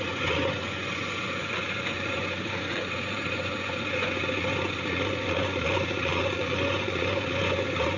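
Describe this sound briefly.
JCB 3DX backhoe loader's diesel engine running steadily under load while the rear backhoe digs, with a few sharp knocks along the way.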